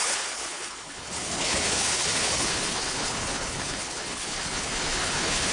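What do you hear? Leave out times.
Sea surf: waves breaking and washing in a steady rush that swells and eases several times.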